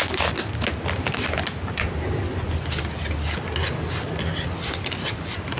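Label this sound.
booster pack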